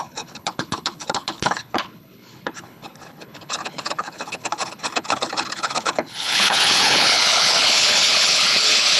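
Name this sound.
hand saw, sander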